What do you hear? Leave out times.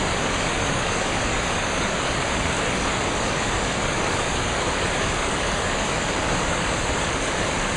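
Steady, even rush of flowing and falling water from Munson Creek and its waterfall.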